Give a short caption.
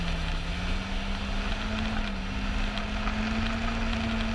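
Yamaha Apex snowmobile's four-stroke four-cylinder engine running along the trail, its pitch rising and falling with the throttle.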